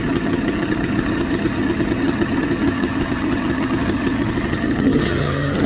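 Yamaha YZ250 two-stroke dirt bike engine idling steadily, then blipped twice near the end, the pitch rising with each throttle blip.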